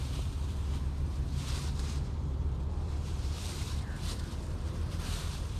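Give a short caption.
Wind buffeting the microphone in a steady low rumble, with a thin plastic bag crinkling in several short spells as hands dig through it.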